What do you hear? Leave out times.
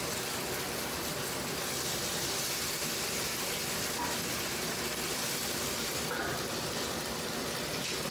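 Food sizzling in a hot pan: a steady hiss that swells and fades, with a few small pops and knocks.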